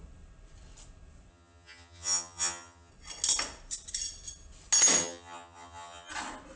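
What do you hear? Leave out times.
Metal clinks and taps of collet wrenches and a quarter-inch up-spiral end mill being fitted into a table-mounted router's collet, coming in clusters.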